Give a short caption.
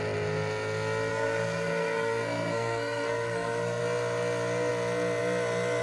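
Pulling tractor's engine at full throttle under load while dragging the pulling sled.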